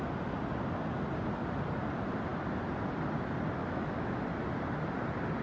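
Heavy ocean surf breaking along the shore: a steady, even wash of noise with no single crash standing out.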